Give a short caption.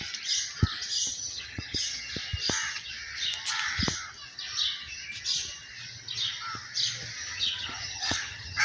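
Many birds calling at once.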